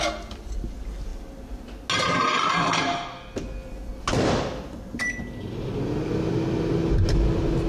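Over-the-range microwave oven being loaded and started: a dish clatters onto the glass turntable, the door bangs shut, a keypad beeps, and the oven starts running with a steady hum that cuts off suddenly near the end.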